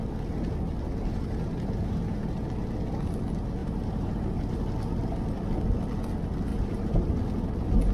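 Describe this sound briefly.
Car cabin noise while driving on a wet highway in the rain: a steady low rumble of road and tyres, with faint taps of rain on the windshield and a few brief low thumps.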